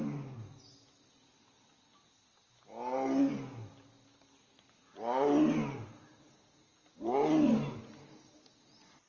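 Bengal tiger roaring: four loud, pitched roars, each about a second long and two to three seconds apart.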